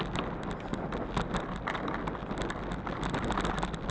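Bicycle rolling fast over a rough, muddy trail: tyre rumble with frequent rattles and clicks from the bike over bumps, and wind buffeting the microphone.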